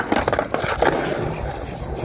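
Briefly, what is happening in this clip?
Skateboard wheels rolling over concrete with a steady rumble, broken by sharp clacks of the board and trucks striking the ground and ramp.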